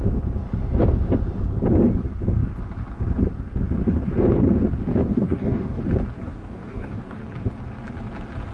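Wind buffeting the microphone in uneven gusts, heaviest in the first half and easing off about two-thirds of the way through, over the low sound of a minivan rolling slowly past.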